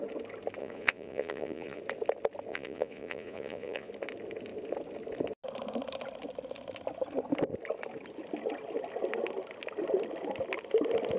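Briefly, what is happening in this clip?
Underwater sound over a coral reef: a steady wash of water noise, peppered with a dense crackle of short clicks.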